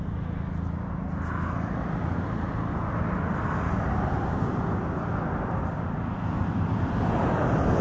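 A motor vehicle passing: steady engine noise that grows louder over several seconds, peaks about seven and a half seconds in, then fades.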